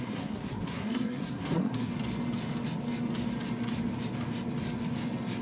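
Hand trigger spray bottle squirted again and again in quick succession, about four or five spritzes a second, over a steady low hum.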